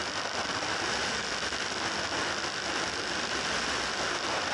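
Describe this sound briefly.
FPV model aircraft's motor and propeller running steadily, heard through the onboard camera with wind rushing past. The sound swells briefly a few times.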